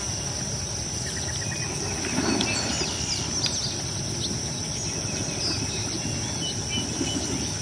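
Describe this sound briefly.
Steady insect chorus, a continuous high buzz from the pond-side grass, over a low steady rumble of outdoor noise.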